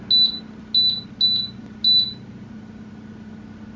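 Wall-mounted split air conditioner beeping as buttons on its remote are pressed: about five short, high beeps in the first two and a half seconds, then only a steady low hum.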